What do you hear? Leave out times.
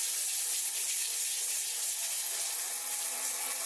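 Metal lathe running with the Stuart 10V flywheel spinning in its chuck.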